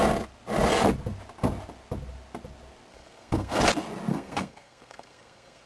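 A few loud rattling, scraping knocks, each about half a second long: one at the start, one about a second in, a smaller one just after, and another about three and a half seconds in.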